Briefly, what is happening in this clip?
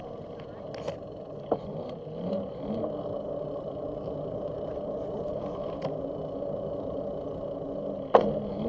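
Bicycle rolling along a paved path, heard from a bike-mounted camera: a steady hum from tyres and drivetrain with scattered sharp clicks.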